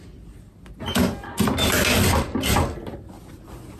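Striped linen fabric rustling as it is bunched and pushed around by hand at the sewing machine, in loud, irregular bursts from about a second in to just before three seconds.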